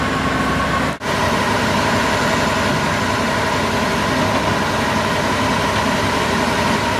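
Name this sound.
fire truck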